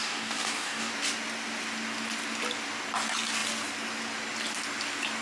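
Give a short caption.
Food being stirred and squished by hand in a thin liquid marinade in a stainless steel tray: wet sloshing with scattered sharp clinks and knocks against the metal, over a steady low hum.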